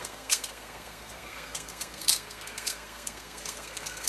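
A few light clicks from 3D printer parts being handled by hand, one about half a second in and a louder one a couple of seconds in, over a low steady hum. Faint short bird chirps come in between.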